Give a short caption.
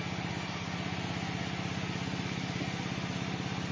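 A band sawmill running steadily and sawing a pine log lengthwise: a continuous loud whir of the saw blade and its drive, with no breaks.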